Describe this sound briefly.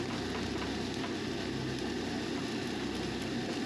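Diced onions and garlic sizzling steadily in a frying pan on a two-burner camp stove.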